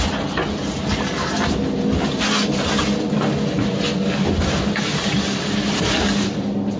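Scuffs, knocks and scrapes of people and their gear against rock as they crawl through a tight cave passage. The knocks are irregular, the loudest a little past five and a half seconds in, over a steady low hum.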